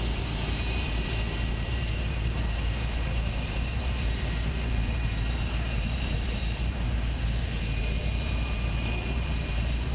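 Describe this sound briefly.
Jet truck's turbine engine running at the starting line: a loud, steady jet whine over a low rumble.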